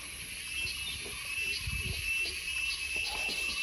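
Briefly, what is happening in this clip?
A knife cutting fresh mango on a wooden chopping board, heard as scattered soft knocks, under a steady outdoor chorus of chirping insects.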